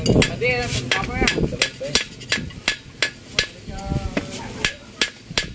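Steel hammer striking the rim of a cylinder liner in an Isuzu 4BC2 engine block, sharp metallic taps in a steady rhythm of about three a second.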